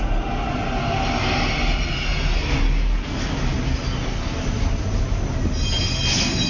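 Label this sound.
roller coaster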